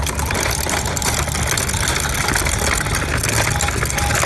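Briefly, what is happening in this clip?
Plastic wheels of a toy truck rattling over brick paving as it is pushed along: a dense, steady clatter of small clicks.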